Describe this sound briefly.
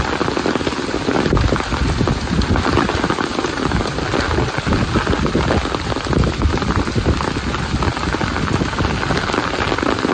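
Steady rain falling, an even hiss thick with the sharp hits of many close drops; a few louder drop hits stand out now and then.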